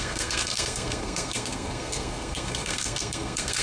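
A sealed foil trading-card booster pack and cards being handled: a quiet, irregular scatter of small crinkles and clicks, most of them close together near the end.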